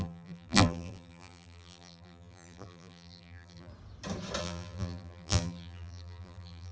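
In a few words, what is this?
birds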